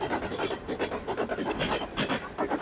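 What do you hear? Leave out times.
Pakistan Railways passenger train running through the station without stopping, its coaches passing close by: a dense, rapid clatter of wheels on the track.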